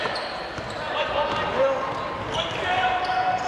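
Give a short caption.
Gym game sound at a high school basketball game: spectators and players calling out in overlapping voices, with the ball bouncing on the hardwood court.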